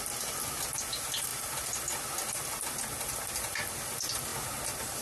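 Corn fritter batter deep-frying in oil at about 350°F: a faint steady sizzle with irregular crackling pops, a couple of them sharper near the end.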